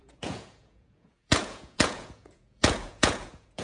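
Pistol-caliber carbine firing five shots in quick succession, roughly two pairs and a single, each a sharp crack with a short ringing tail. A fainter crack comes about half a second in.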